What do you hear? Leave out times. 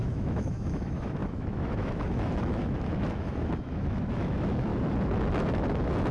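Strong wind buffeting the microphone, with a Compass 6HV electric RC helicopter heard faintly beneath it.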